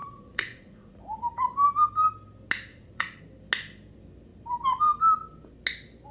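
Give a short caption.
Congo African grey parrot giving about six rising whistles, each sliding upward in small steps, with sharp clicks scattered between them.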